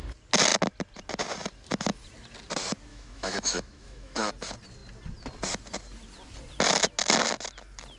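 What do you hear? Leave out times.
An ITT Schaub-Lorenz Tiny 33 portable transistor radio being tried out by hand: a steady low rumble.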